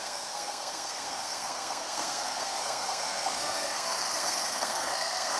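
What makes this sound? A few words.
steam locomotive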